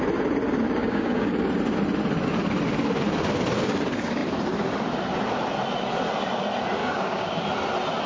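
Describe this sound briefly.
LMS Princess Coronation Class steam locomotive No. 6233 'Duchess of Sutherland' running through a station at speed with its train, a loud, steady noise.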